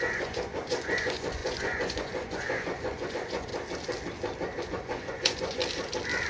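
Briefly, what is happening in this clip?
Birds calling in short, repeated notes that come in quick runs of three to five, over a steady hum.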